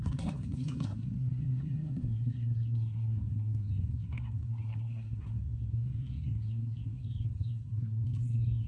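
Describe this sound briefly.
Shallow muddy water sloshing and splashing as a hand works in it and fish thrash at the surface.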